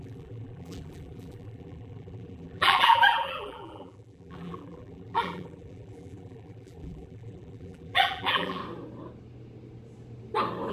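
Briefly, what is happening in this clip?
Pomsky puppy barking and yipping in short separate outbursts at a cat.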